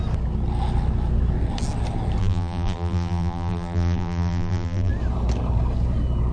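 A boat engine running steadily, a low continuous hum, with a couple of faint clicks over it.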